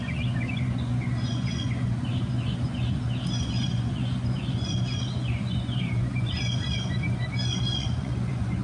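Birds singing in short, repeated chirping phrases, over a steady low hum.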